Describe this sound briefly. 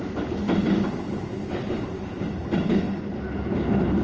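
A Keikyu Type 600 electric train running, heard from inside the passenger car: a steady rumble and low hum.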